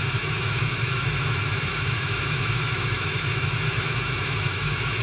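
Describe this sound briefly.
Analogue TV static.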